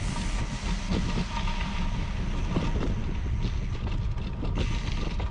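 Rolling noise of a ride picked up by a camera on the bike: a steady low rumble with wind, broken by many irregular rattles and knocks.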